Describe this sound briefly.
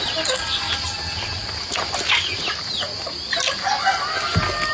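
Chickens clucking on and off, with other birds chirping, over a steady high-pitched whine and scattered clicks of eating.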